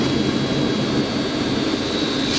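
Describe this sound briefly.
Steady low mechanical hum of indoor room noise, such as ventilation or an appliance, with a faint high steady whine and a couple of faint ticks.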